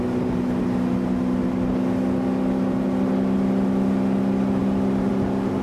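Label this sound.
boat engine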